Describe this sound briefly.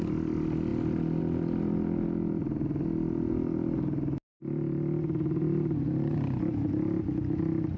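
Trail motorcycle engine running under throttle as it is ridden.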